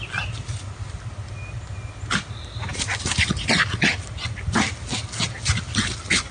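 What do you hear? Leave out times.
Small terrier-type dog pouncing on and chewing dry fallen leaves: irregular sharp crackles and rustles of the leaves, with the dog's own sounds among them.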